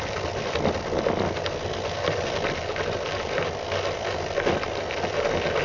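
Riding noise of a loaded touring bicycle in motion: a steady rush of wind and rolling noise with frequent small clicks and rattles.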